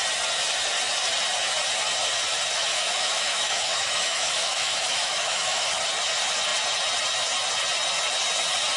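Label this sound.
hair dryer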